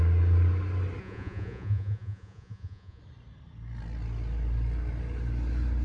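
A passing dump truck's diesel engine lugging under load at low revs, a deep rumble. It drops away about two and a half seconds in and picks back up a second or so later.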